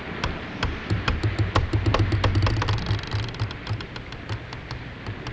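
Feather quill pen scratching on paper as someone writes: a quiet run of small, irregular scratches and ticks.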